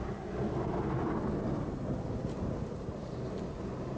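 Low, muffled rumble of a car engine running nearby, with a swell of noise about a second in.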